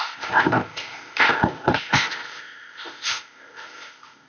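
Camera handling noise as the camera is picked up and carried: irregular rustling with several sharp knocks and clicks, the loudest about two seconds in.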